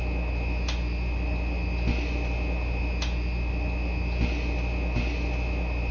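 Steady low room hum with faint short clicks about once a second.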